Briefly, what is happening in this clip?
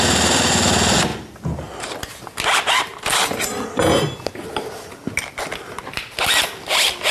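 A swoosh transition effect.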